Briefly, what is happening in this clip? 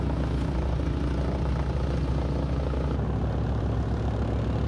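Harvard Mk II's Pratt & Whitney R-1340 Wasp nine-cylinder radial engine running steadily at low power, with its propeller turning, while the aircraft sits or taxis on the ground.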